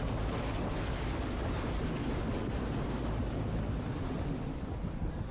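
Wind buffeting the microphone on a boat under way, over a steady rush of water.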